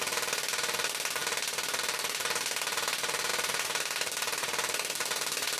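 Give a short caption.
A solid-state Tesla coil, driven by a MOSFET bridge, firing its spark discharge in interrupted (staccato) mode.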